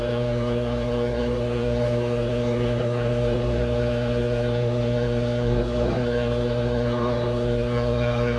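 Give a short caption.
Steady electrical mains hum with a stack of overtones, running evenly throughout.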